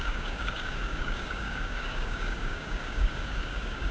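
Shallow river water running steadily over a gravel riffle, with a low, uneven rumble of wind on the microphone.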